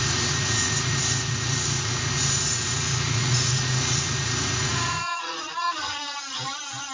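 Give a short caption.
An abrasive cut-off disc on a grinder cuts into a copper tube.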